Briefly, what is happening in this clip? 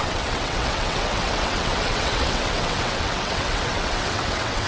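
Surf breaking and washing on the rocky shore, a steady rushing noise, with a low, uneven rumble of wind on the microphone.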